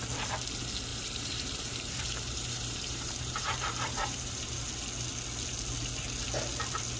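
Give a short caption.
Water running from a kitchen tap.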